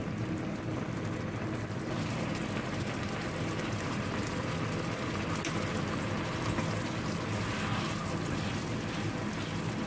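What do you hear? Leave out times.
Kho quẹt sauce of fish sauce, sugar and dried shrimp bubbling steadily in a pan as it boils down, stirred with a wooden spoon. A couple of sharp taps.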